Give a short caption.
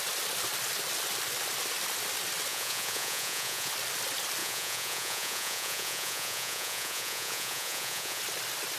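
Rushing river water, a steady flow.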